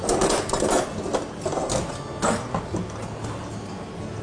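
Light clatter of kitchen items being handled at a counter: scattered clicks and knocks, most of them in the first three seconds, then it goes quieter.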